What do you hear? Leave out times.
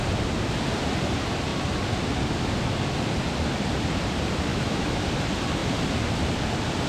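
Steady rush of water spraying and splashing down from a water-park play structure's fountains and spray nozzles into the shallow pool.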